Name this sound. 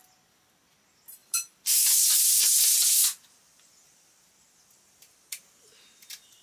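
pressure cooker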